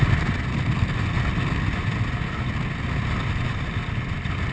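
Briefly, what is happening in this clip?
Honda Forza 125 scooter's single-cylinder four-stroke engine running along with low wind rumble on the microphone.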